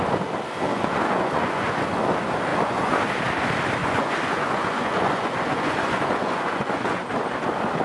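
Wind buffeting the microphone of a camera on a moving motorbike, mixed with road noise: a steady, uneven rush with no clear engine note.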